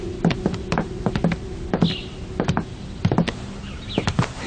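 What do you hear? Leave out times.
Footsteps on a hard floor.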